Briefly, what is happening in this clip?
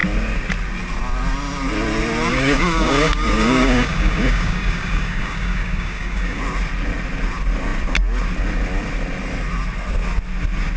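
Off-road dirt bike engine revving up and down over and over as the throttle is opened and closed, with a deep rumble underneath and a couple of sharp knocks.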